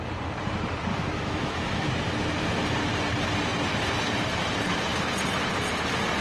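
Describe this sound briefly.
Diesel-hauled passenger train passing.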